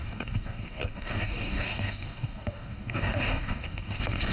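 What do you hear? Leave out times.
Hooked giant snakehead thrashing at the surface beside an aluminium boat, with bursts of splashing and several sharp knocks.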